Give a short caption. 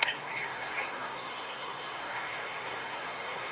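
Outdoor evening ambience.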